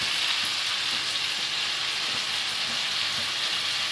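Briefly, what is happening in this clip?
Minced-meat kofta balls shallow-frying in oil in a pan, a steady sizzle.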